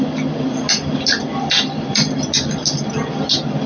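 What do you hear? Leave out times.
Eating sounds: irregular, sharp, wet chewing and lip-smacking clicks from a mouth full of roti and curry.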